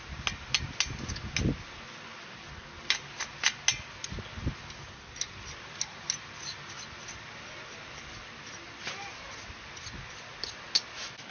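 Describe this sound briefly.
A stiff paintbrush scrubbing over a small Ryobi grass-trimmer engine's metal casing and cooling fins, with many light clicks and ticks of bristles and brush handle against the metal. A few dull knocks come as the engine is shifted on the floor.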